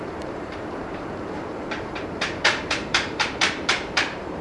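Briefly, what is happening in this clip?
A steady outdoor background hum.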